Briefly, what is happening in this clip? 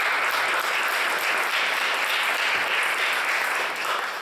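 Audience applauding steadily as the pianists take their places at the piano.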